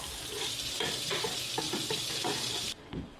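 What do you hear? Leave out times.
Food sizzling in a pan on the stovetop, with a few light knocks of a utensil against the pan.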